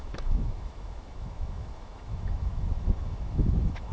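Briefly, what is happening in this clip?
Wind buffeting the microphone as a low, uneven rumble, with a few faint clicks and scrapes scattered through it.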